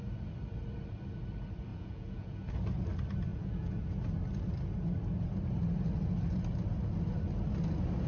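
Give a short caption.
Cabin noise of a Boeing 737-800 landing, heard from a seat over the wing.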